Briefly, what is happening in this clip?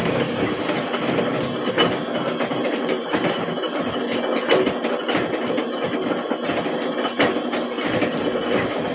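Metal-working shaper running, its tool bar stroking back and forth inside the bore of a workpiece held on an indexing head to cut internal gear teeth. It makes a steady mechanical clatter with many small clicks.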